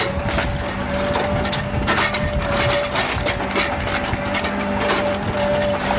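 Excavator-mounted hydraulic demolition shear crushing and breaking brick and concrete rubble: irregular sharp cracks and crunches over the steady drone of the excavator, with a constant machine hum held throughout.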